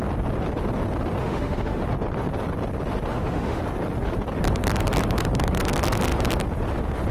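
Heavy wind rumbling on the microphone over waves breaking against a rocky pier base. About four and a half seconds in there is a louder crackling hiss of about two seconds.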